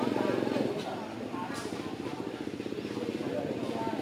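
A steady, rapidly pulsing motor drone, with indistinct voices faintly behind it.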